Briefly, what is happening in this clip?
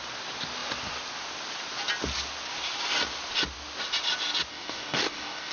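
Steel shovel blade digging into forest soil: a string of irregular scraping, crunching strokes as it cuts and scoops dirt.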